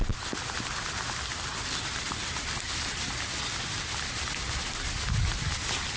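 Rain falling on wet pavement: a steady hiss with many small scattered drop ticks. A loud thump sounds right at the start, and a brief low rumble about five seconds in.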